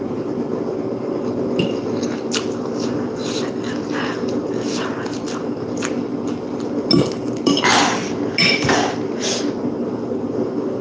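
Metal fork clinking against a glass bowl: two sharp clinks about a second and a half apart past the middle, among quieter small clicks and chewing sounds over a steady low hum.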